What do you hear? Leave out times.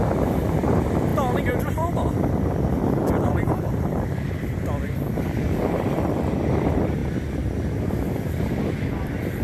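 Wind buffeting a moving phone's microphone, a steady low rumble.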